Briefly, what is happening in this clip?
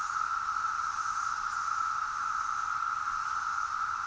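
Dense chorus of 17-year periodical cicadas: one steady, loud, unbroken droning whine.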